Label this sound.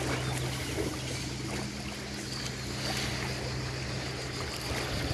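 water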